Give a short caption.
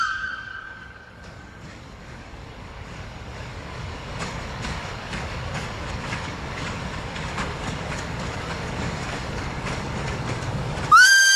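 Whistle of a CFR 060-DA (LDE2100) diesel-electric locomotive, which is known for its whistle.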